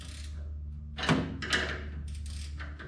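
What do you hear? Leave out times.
Ratcheting wrench clicking in quick, uneven runs as it is worked back and forth on a chassis bolt. The ratchet sounds set backwards, so it clicks without turning the bolt loose.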